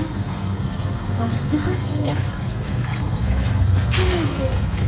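Crickets trilling steadily in a high, unbroken tone, with brief quiet talk from people at the meal now and then.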